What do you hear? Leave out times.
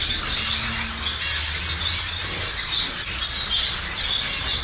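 Looped nature ambience of small birds chirping and insects trilling densely.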